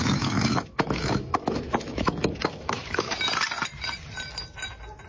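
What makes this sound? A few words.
glass bottle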